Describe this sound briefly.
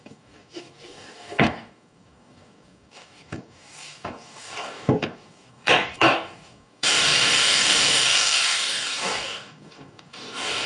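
Woodshop work sounds.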